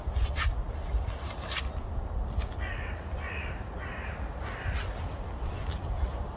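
A crow cawing, a run of about four harsh caws a few seconds in, over a steady low rumble. Two sharp clicks come in the first couple of seconds.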